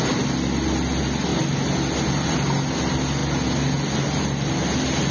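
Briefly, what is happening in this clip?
A ro-ro ferry's twin diesel engines running steadily over the rushing and churning of propeller wash alongside the hull as the ship pulls away from the pier.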